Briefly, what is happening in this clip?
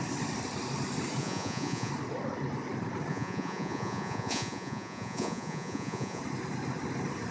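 Fire engine's engine running steadily under the hiss of a hose spraying water onto a burning car.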